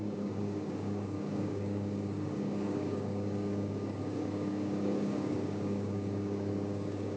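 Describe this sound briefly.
Grumman G-21A Goose amphibian's twin engines and propellers running at takeoff power during a water takeoff and climb-out, heard from inside the cabin: a loud, steady drone with a slowly wavering tone.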